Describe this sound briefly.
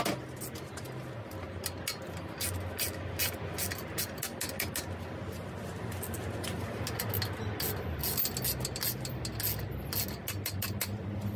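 Scattered sharp metallic clicks and clinks of hand tools and bicycle parts as a bottom bracket and Shimano Deore crankset are fitted to a frame, over a faint low hum.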